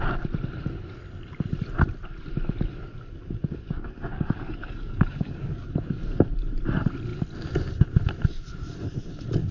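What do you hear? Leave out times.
Paddle strokes in the water beside a stand-up paddleboard: repeated splashes and drips with small sharp knocks, over a low rumble of wind on the microphone.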